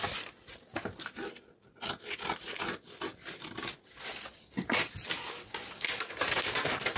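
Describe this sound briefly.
Sewing scissors cutting through brown pattern paper in a run of irregular snips, with the paper rustling and scraping on the table.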